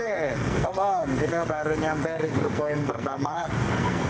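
People talking over a steady hum of road traffic.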